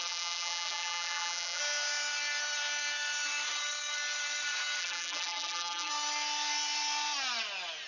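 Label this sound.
oscillating multi-tool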